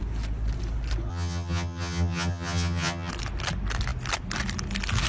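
Chain-link fence rattling and clinking under a clinging, scrambling cat, a run of sharp clicks that grows busier near the end, over a low wind rumble on the microphone.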